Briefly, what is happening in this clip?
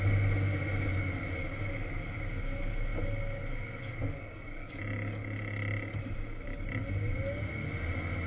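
Volvo L70 wheel loader's diesel engine working steadily while pushing snow, heard from inside the cab, with a steady high whine running alongside.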